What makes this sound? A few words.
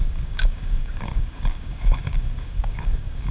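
wind and waves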